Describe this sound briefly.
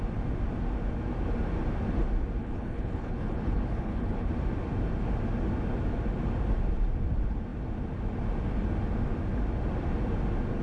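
Steady road noise of a car driving at speed.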